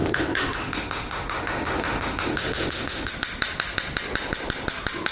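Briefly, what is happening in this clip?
Paintbrush being tapped repeatedly to spatter black ink onto paper.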